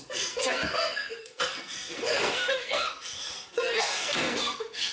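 Voices of a man and a woman scuffling: uneven bursts of strained cries and laugh-like sounds.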